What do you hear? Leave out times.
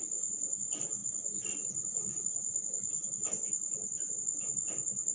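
Steady, unbroken high-pitched insect drone, over faint scattered clicks and a low background murmur.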